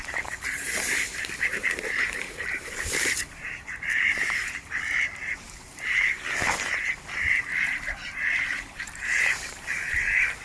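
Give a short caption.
A group of mallard ducks quacking and chattering almost without pause.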